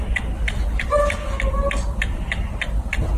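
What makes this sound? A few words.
monkey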